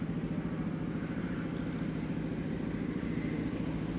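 Jeep engine idling steadily, with a fast, even chug.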